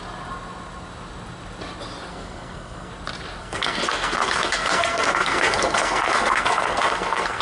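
Spectators clapping for about four seconds, starting about three and a half seconds in, after a low steady hum.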